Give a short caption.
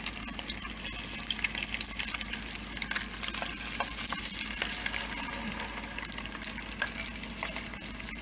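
Halved hard-boiled eggs shallow-frying in hot spiced oil in a nonstick pan over a medium flame: a steady sizzle full of small crackling spits. More halves are set into the pan one by one as it goes.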